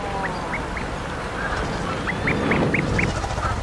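An Atlantic puffin chick peeping in its burrow: a series of short, thin, rising peeps, a few faint ones at first, then a quicker run of five louder peeps in the second half.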